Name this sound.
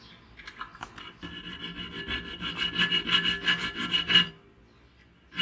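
file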